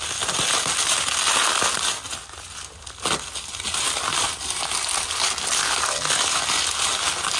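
Plastic bubble wrap crinkling as it is handled and peeled open by hand, loudest about one and a half seconds in, with a single sharp snap about three seconds in.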